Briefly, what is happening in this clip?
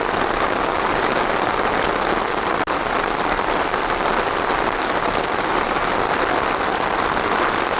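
Steady rain falling on trees, an even hiss of drops that does not change.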